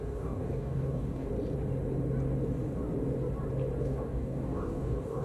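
Steady low engine rumble with faint short chirps about once or twice a second.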